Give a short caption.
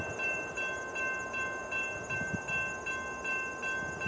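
Railroad crossing warning bell ringing over and over in a quick, even rhythm: the crossing signals are activated for an approaching train.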